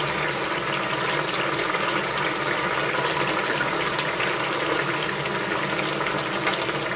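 Spiced fish-curry gravy boiling in a steel kadai: a steady bubbling hiss with small popping ticks, the water just come up to the boil as the fried fish pieces go in.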